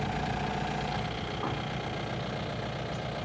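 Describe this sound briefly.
Manitou telehandler's diesel engine idling steadily, with a few faint clicks and knocks.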